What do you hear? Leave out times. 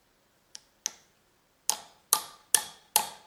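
A hammer driving wooden wedges into the slots of a through-tenon in a hard maple sawhorse, each blow a sharp tap with a short ring. It starts with a few scattered light taps.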